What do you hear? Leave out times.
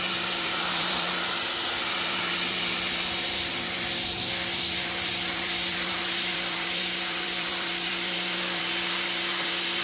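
Small Kärcher 1700 PSI electric pressure washer running steadily, its pump motor humming under the continuous hiss of the water jet spraying across a canoe hull.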